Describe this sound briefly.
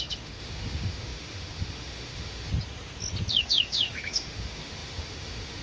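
A songbird singing: a few quick down-slurred notes.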